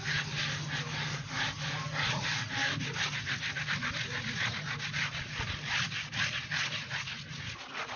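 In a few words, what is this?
scrubbing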